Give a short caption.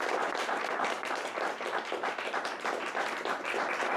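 Lecture audience applauding at the close of the course.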